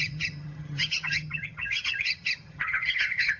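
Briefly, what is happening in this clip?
Yellow-vented bulbuls (trucukan) calling in a dense, almost unbroken run of quick chattering notes with brief pauses: a bird-lure (pikat) recording meant to draw birds in.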